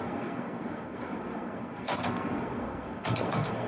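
Computer keyboard keys being typed: faint clicks of keystrokes in short clusters, one about two seconds in and another a little past three seconds.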